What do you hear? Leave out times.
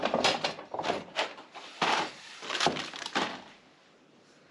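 A stiff broom sweeping wood chips and shavings off a wooden workbench top, with bits of debris scattering. Quick, close-spaced strokes come first.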